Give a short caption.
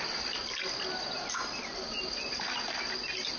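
Insects chirring steadily in a high, constant tone.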